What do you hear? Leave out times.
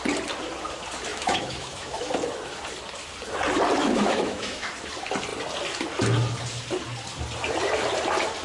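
Water sloshing and splashing as someone wades through deep water, in uneven surges.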